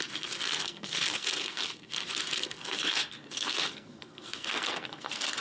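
Thin Bible pages being leafed through by hand, rustling as they turn one after another, about two turns a second.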